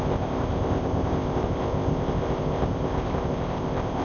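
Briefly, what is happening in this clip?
Steady, muffled wind rush on a motorcycle-mounted GoPro Hero 3+ at motorway speed, mixed with the bike's engine and tyre noise: one continuous low rumble with no break or change.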